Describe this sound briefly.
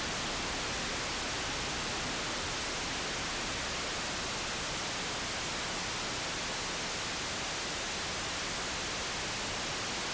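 Steady loud static hiss from the empty audio channel of an analog FPV video link, with no motor or other sound standing out.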